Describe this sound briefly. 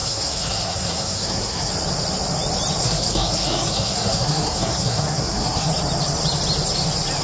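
Steady high-pitched chorus of insects.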